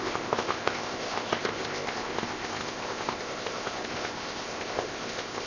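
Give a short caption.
Steady hiss of rain with a scattered patter of sharp drop clicks.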